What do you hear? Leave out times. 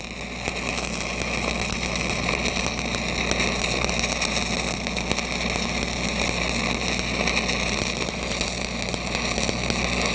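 Stick-welding arc of a 3/16-inch 7010 pipeliner rod running a downhill cap pass, held at a short arc: a steady, dense crackle and sizzle. Under it is the steady low hum of an engine-driven welding machine running.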